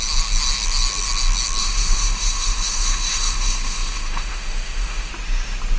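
Fishing reel's click ratchet clicking rapidly and evenly as line runs through it, stopping suddenly about four seconds in, over a steady low rumble.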